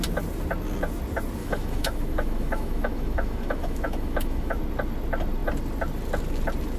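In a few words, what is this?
turn signal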